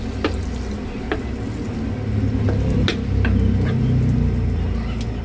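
Butter melting and sizzling in a stainless-steel pan while a wooden spatula stirs it, with scattered sharp pops and taps over a steady low rumble.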